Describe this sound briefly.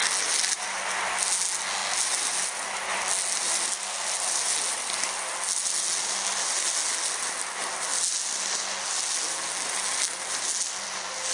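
EGO Power+ cordless brush cutter running steadily as it is swept through tall grass: a faint electric-motor whine under a constant hiss and rattle of grass being cut, with irregular short swishes as stems are struck.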